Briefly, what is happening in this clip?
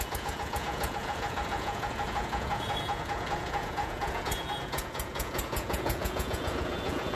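Small stationary diesel engine running steadily with a rapid, even knock, driving a sugarcane juice crusher on a trial run.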